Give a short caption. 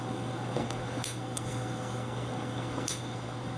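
Small metallic clicks of a short hook working the pins inside a Tri-Circle ZX850 five-pin padlock.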